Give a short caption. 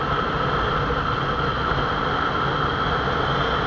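Motorcycle engine running steadily at cruising speed, mixed with wind and road noise on the bike-mounted camera's microphone.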